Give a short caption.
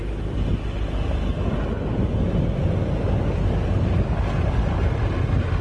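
Chevrolet Silverado pickup's engine running steadily as the truck sits with its wheels sunk in deep snow, trying to get out, with wind buffeting the microphone.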